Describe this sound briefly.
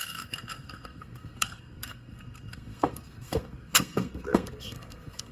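Irregular metallic clicks, taps and scrapes of a steel 20-round M16 magazine being reassembled, its spring and follower being pushed down into the magazine body with a punch rod.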